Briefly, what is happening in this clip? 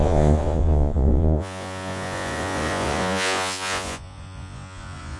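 Tyre and wind rumble of a car rolling over a rough dirt road, heard from a camera mounted low beside the front wheel.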